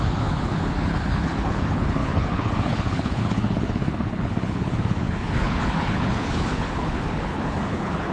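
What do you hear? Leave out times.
Strong wind buffeting the microphone with a steady low rumble, over traffic passing on a wet road that swells and fades a couple of times.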